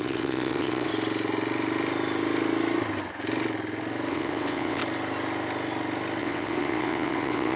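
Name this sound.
vehicle engine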